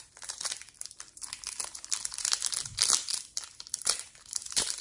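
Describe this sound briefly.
Thin clear plastic packaging crinkling and tearing as it is unwrapped and peeled by hand, in quick irregular crackles.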